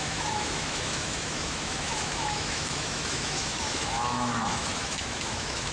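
A long, low, steady animal call lasting about four seconds, followed about four and a half seconds in by a short, higher call with a rising and falling pitch, over a steady outdoor hiss with small chirps every second or two.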